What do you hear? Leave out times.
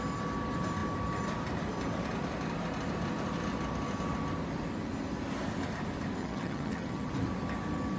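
Horizontal hydraulic baler running: a steady machine hum from its motor and hydraulic pump, with a few constant tones over a dense mechanical noise.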